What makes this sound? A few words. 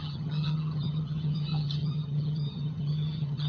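ambient hum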